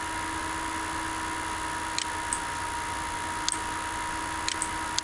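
Several faint, scattered computer mouse clicks over a steady low hum and hiss of the recording.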